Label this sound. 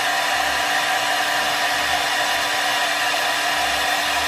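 hair dryer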